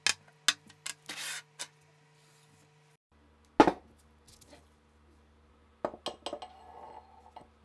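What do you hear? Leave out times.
Small steel parts of a STEN Mk2 submachine gun clicking and clinking as they are handled and fitted together, in several separate clusters of taps.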